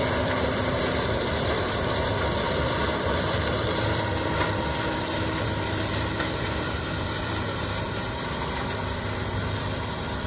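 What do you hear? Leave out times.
New Holland farm tractor's diesel engine running steadily under load while it pulls a disc harrow through crop stubble.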